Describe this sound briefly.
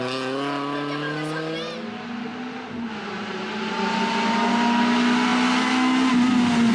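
Renault Clio race car's engine revving hard and easing off as it threads a cone slalom. Its pitch rises and falls in long sweeps.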